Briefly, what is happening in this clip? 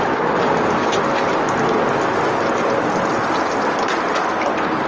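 Water showering steadily from a watering can's rose onto soil and leaves, with a few light ticks.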